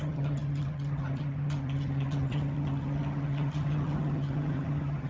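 A motor hums steadily, its pitch dipping a little near the start, with scattered light clicks over it.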